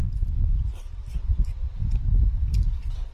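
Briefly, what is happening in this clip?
Close-miked chewing and mouth sounds as mouthfuls of rice and braised pork belly are eaten, in a steady rhythm with small sharp clicks throughout.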